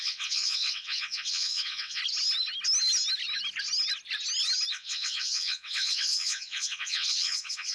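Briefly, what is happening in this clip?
Dense, continuous chorus of many small songbirds chirping and twittering over one another, a bird-lure (pikat) track meant to draw small birds in, mixing bulbul calls such as yellow-vented bulbul (trucuk) and sooty-headed bulbul (kutilang).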